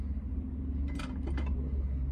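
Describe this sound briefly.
Steady low electrical hum of bench equipment.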